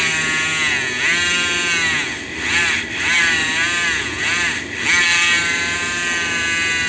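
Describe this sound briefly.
Handheld rotary tool whining as its bit grinds down the base of a toy car.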